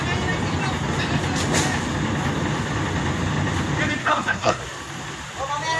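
A steady low engine rumble, with people's voices calling out at the start and again about four seconds in, and a single sharp knock near two seconds.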